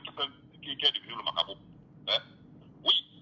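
Speech only: a voice over a telephone line, in short bursts with pauses between them.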